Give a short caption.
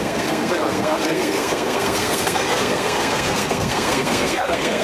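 Indian Railways passenger express train running over a long river bridge, heard from aboard a coach: a steady, loud rolling noise with the clatter of wheels on the rails, and indistinct voices in the background.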